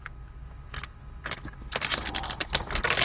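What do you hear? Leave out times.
Trading-card pack wrappers crinkling and rustling in repeated bursts as they are gathered and pushed aside, with light clicks and taps between them.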